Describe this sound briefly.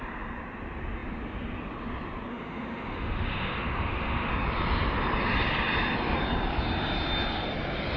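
McDonnell Douglas MD-80-series jetliner on landing approach, its rear-mounted turbofans giving a steady jet rumble.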